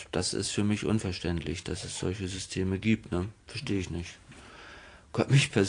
tann - ochsenbaeckerhaus
Produktion: Deutschlandradio Kultur/Norddeutscher Rundfunk 2009